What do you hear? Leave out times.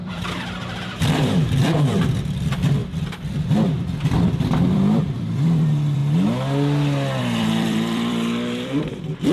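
Supercar engines idling and being blipped in quick revs that sweep up in pitch and drop back.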